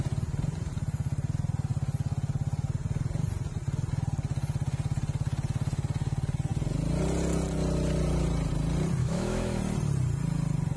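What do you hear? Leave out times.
Suzuki Raider 150 Fi motorcycle's single-cylinder four-stroke engine running under way, the revs swelling and dropping back several times.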